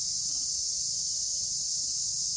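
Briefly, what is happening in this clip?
Steady, loud, high-pitched droning of an insect chorus, unbroken throughout, over a low rumble.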